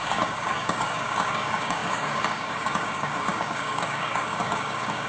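Large audience applauding steadily, many hands clapping at once.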